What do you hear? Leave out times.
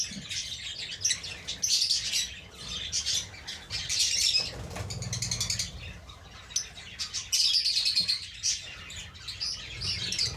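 A flock of lovebirds chattering with rapid, shrill chirps and squawks, many birds calling over one another.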